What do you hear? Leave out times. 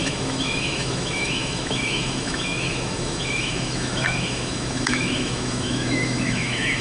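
Birds chirping outdoors, a long string of short repeated high notes, over a faint steady low hum.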